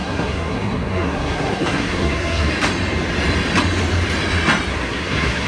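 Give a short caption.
Freight cars rolling past a grade crossing, wheels clacking over the rail joints with a heavy low rumble, while the crossing's warning bell rings steadily.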